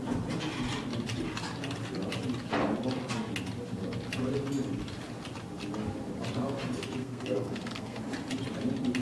Bibliothek, NAWI Salzburg, Austria - Bibliothek
Bibliothek NAWI Studenten arbeiten an Computern